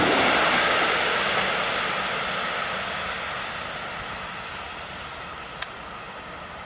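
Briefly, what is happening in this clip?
Electric train passing along the track.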